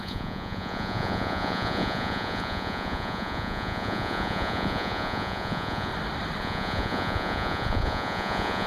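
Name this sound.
waves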